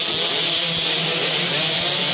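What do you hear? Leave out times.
Several two-stroke underbone racing motorcycles going by at racing speed, their buzzing engines overlapping and rising and falling in pitch as they rev and pass.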